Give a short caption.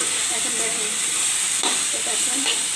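Leafy greens and potatoes sizzling steadily in a hot karahi, stirred with a metal spatula that scrapes against the pan.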